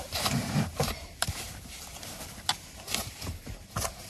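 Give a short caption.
Scattered rustles and small clicks as an infant car seat's harness is tightened and adjusted by hand: the webbing strap pulled through its adjuster and the fabric straps shifted on the seat.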